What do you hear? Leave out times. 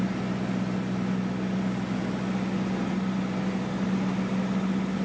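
Cessna 152's Lycoming four-cylinder engine and propeller droning steadily in flight, heard inside the cabin.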